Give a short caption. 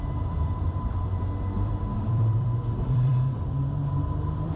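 Island Line Class 484 electric train.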